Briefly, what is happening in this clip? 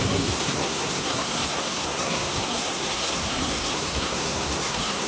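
Steady hiss of falling rain.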